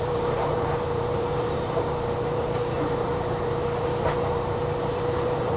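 Steady mechanical hum: one constant mid-pitched tone over a low rumble and hiss, with a couple of faint clicks.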